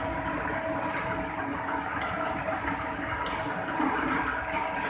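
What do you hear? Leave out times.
Petha gudai machine, a stainless-steel ash gourd pricking machine, running steadily as wet ash gourd cubes pass over its roller: an even mechanical whirr with a constant hum.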